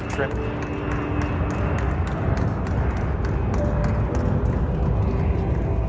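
Jet engines of the twin-fuselage carrier aircraft running as it climbs away with the spaceplane underneath, a steady roar that cuts off near the end.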